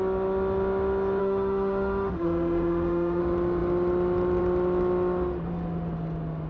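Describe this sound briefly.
Triumph Street Triple S inline-three engine through an SC-Project SC1-R slip-on exhaust with its dB killer fitted, under way.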